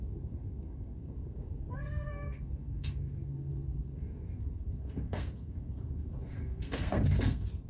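A domestic cat meows once, a short call that rises and falls, about two seconds in. A few faint clicks follow, then a loud, short knock about seven seconds in.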